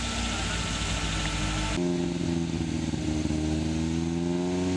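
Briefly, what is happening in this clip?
Toyota Celica RA40 rally car's engine revving hard, its note climbing and dropping again and again as it drives through the gears.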